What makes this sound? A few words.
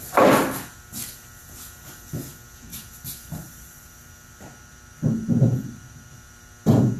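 knocks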